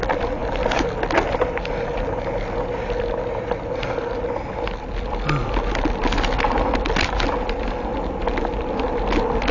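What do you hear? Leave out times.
Mountain bike riding over a rough dirt trail.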